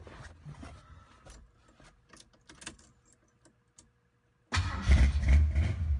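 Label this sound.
car engine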